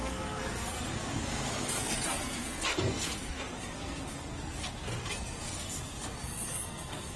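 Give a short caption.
Road vehicle engines and traffic noise, a steady rumble.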